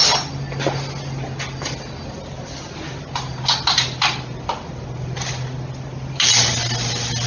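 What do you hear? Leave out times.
High-voltage electricity from a transformer arcing across wet wood to burn a Lichtenberg figure.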